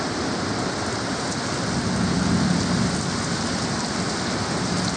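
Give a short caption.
Steady heavy rain pouring down in a thunderstorm, with several low rumbles that swell and fade.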